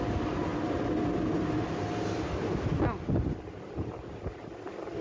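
Steady rushing noise of air buffeting the microphone, with one short rising-and-falling voice-like sound about three seconds in; the rushing gets quieter just after it.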